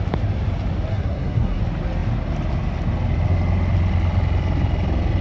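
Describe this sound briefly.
Small motorboat's engine running steadily at low speed, a constant low drone.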